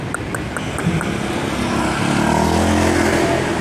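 A motor vehicle passes by on the street, its engine sound swelling to a peak about three seconds in and then fading. Before it comes a quick run of light clicks in the first second.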